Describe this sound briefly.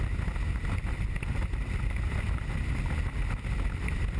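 Helicopter in steady cruising flight, heard from inside the cabin: a constant loud drone of rotor and engine with a steady high whine over it.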